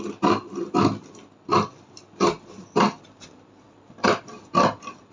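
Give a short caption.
Large tailor's shears cutting a paper pattern.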